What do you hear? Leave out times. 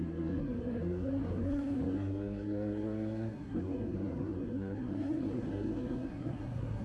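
Suzuki RM250 two-stroke single-cylinder dirt bike being ridden, its engine running continuously with the pitch rising and falling as the throttle is opened and eased.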